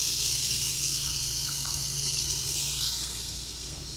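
Flour-dredged beef cubes sizzling in hot coconut oil in an Instant Pot's stainless inner pot on the saute setting. The sizzle eases off a little about three seconds in, and there is a light knock near the end.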